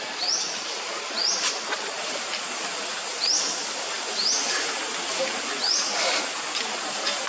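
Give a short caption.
Outdoor natural ambience.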